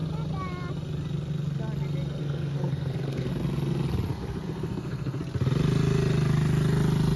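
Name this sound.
quad bike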